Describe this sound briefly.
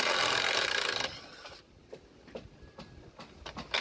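Construction tool work on wooden formwork.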